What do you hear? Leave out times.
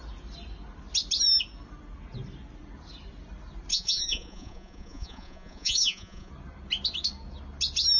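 European goldfinch calling in its courtship display.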